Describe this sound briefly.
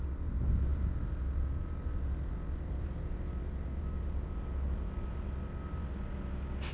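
Several diesel freight locomotives running past, a steady deep engine rumble.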